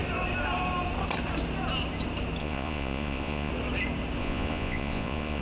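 A single sharp pop of a tennis racket striking the ball on a serve, about a second in, over faint steady court ambience.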